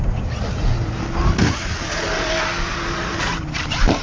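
1/5-scale ARRMA Kraton 8S RC monster truck with a Hobbywing 5687 brushless motor driving over dirt some way off, with a faint steady motor whine in the middle of the stretch. Two sharp knocks, one at the start and one about one and a half seconds in.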